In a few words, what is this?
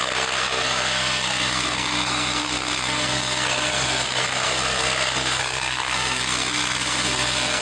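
RC helicopter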